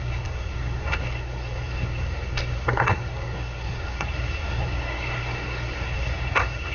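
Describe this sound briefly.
Scattered small metal clicks and taps as screws and a screwdriver are handled against the metal frame of an Ocean City big-game reel.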